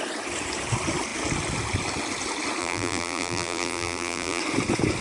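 Shallow creek water running over stones: a steady trickling hiss with no distinct events. A low rumble of wind on the microphone comes back near the end.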